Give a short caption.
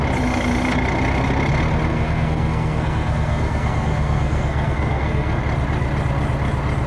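Scania 143's V8 diesel engine running at raised revs to drive the loader crane's hydraulics as the boom is folded.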